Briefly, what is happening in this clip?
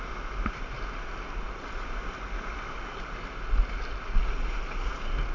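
Whitewater rapid rushing steadily around a kayak, with paddle strokes and splashes.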